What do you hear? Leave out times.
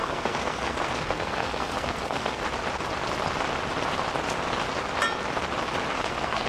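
Heavy rain falling steadily, a dense even hiss of drops.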